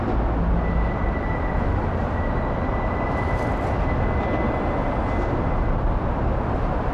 Osaka, Kyutaromachi district - flyover rumble
swooshes and rumble of cars, truck and trains passing on a flyover. recorded under the structure. seems like it's fast forward.
31 March 2013, 15:01